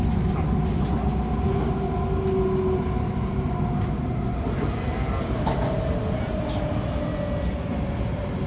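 Inside an MTR Tung Chung Line A-Train carriage: a steady rumble of wheels on rail, with motor tones falling in pitch over the second half as the train brakes into a station, and a few light clicks.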